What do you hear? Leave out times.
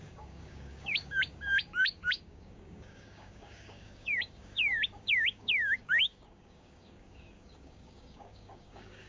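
A caged bimoli bulbul singing. It gives about six short bursts of quick, sharp, downward-slurred whistled notes, each burst a run of four to eight notes.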